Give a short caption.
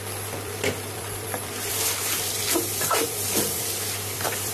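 Spatula scraping and knocking against a stainless steel wok as rice vermicelli and cabbage are stir-fried, with a light sizzle.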